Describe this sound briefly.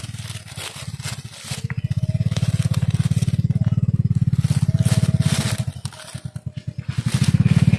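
Dry undergrowth crunching and scraping.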